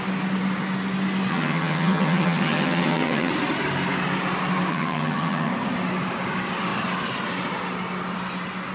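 Motor vehicle noise: a steady low engine hum with road noise that swells about one and a half seconds in and then slowly eases off.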